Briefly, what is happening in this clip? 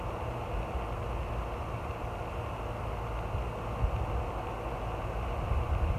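Garden hose spray nozzle showering water onto freshly seeded soil: a steady hiss, like a soft rain, with a low rumble underneath.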